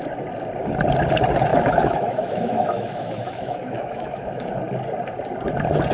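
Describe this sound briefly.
Muffled, uneven rushing and gurgling of water that surges louder and eases off several times.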